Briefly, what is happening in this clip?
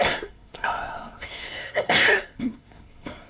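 Stifled laughter breaking up into coughing.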